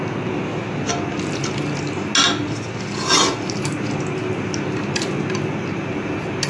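Metal spoon stirring chana dal and water in a metal cooking pot, with one sharp clank against the pot a little over one and a half seconds in, a softer scrape just after, and a few light taps.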